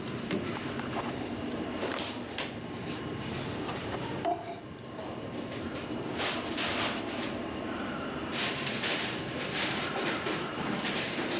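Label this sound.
power tool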